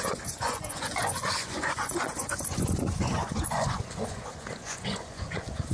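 Two dogs, a Carolina dog and a Rottweiler mix, making short, irregular dog sounds throughout as they tussle over a ball in play.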